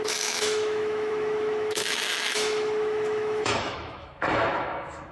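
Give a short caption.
MIG welder laying a weld bead on steel tubing: a steady crackling sizzle over a constant hum.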